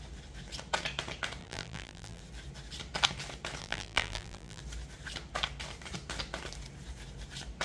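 A deck of oracle cards being shuffled and handled by hand: soft, irregular flicks and slaps of card stock, over a faint steady low hum.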